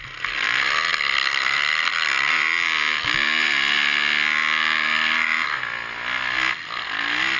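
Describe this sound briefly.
A 450 cc four-stroke single-cylinder dirt-bike engine on a snow bike, revving hard under race load, its pitch climbing and dropping again and again through gear changes and turns. A steady rushing noise runs underneath.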